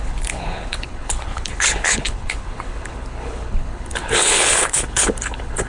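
Snow crab leg shells cracking and crackling as they are picked apart by hand, with close-up mouth sounds of meat being sucked and bitten from the shell, including a longer slurp about four seconds in.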